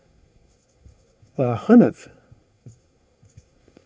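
Whiteboard marker writing a word on a whiteboard: faint, short scratchy strokes. A man's drawn-out 'uh' comes about halfway through.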